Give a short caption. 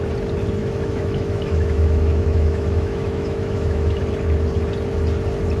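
Aquarium pump humming steadily with water trickling.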